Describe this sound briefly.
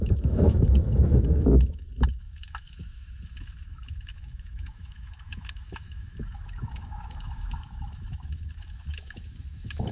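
Underwater camera audio: a muffled low rumble and gurgling of water moving around the camera housing, with scattered clicks and ticks.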